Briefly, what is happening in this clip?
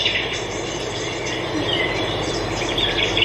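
Small birds chirping and calling repeatedly over a steady low background noise.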